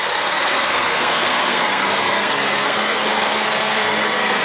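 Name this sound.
truck engine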